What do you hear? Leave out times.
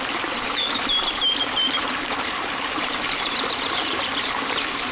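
Marinated chicken strips sizzling and crackling steadily in hot oil in a non-stick wok over a high flame, with a wooden spatula stirring and scraping the pan now and then.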